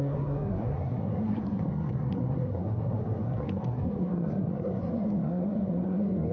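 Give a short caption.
The 2019 Ford Mustang Bullitt's naturally aspirated 5.0-litre V8 running under throttle, heard from inside the cabin.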